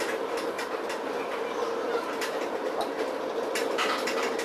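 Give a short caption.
Scattered light clicks and taps of glass strips being handled and set in place on a board, over a steady hum.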